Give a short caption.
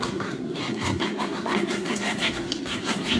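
Fillet knife slicing along a snakehead's backbone, a long run of short, irregular scraping strokes as the blade works through the flesh and over the bones.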